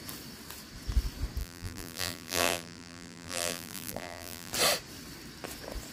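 Weeds being pulled up by hand: a few short rustling rips of stems and soil, four louder ones between about one and a half and four and a half seconds in, over a steady chirring of insects.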